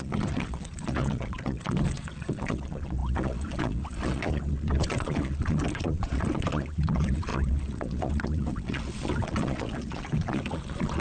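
Small waves lapping and slapping against the hull of an anchored jon boat, in irregular knocks, over a steady low rumble of wind on the microphone.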